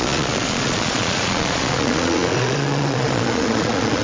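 A rigid inflatable boat's engine running under way, its note shifting slightly about halfway through, under a loud, steady rush of churning water from the wake and the turbulent tidal current.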